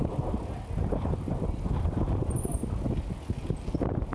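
Bicycle riding along a street, heard from a camera mounted on the rider or bike: a steady rough rumble and rattle from the tyres and frame, with wind on the microphone.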